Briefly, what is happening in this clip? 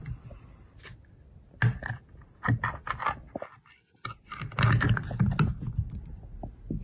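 Steel saw chain clicking and rattling as it is handled and seated link by link around the guide bar of a BU-KO multitool pole-saw attachment, with irregular knocks and clicks throughout.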